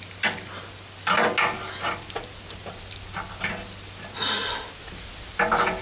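A few scattered clicks and knocks from hands working around the backhoe's hydraulic hose ends and fittings, over a faint steady low hum.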